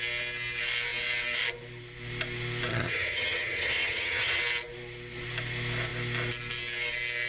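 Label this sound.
sanding disc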